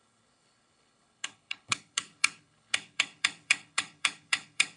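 Light hammer taps on a brass punch, drifting a rear night sight sideways into the dovetail of a Kriss Sphinx SDP pistol slide. The taps start about a second in and come at about four a second, with one brief pause just under two and a half seconds in.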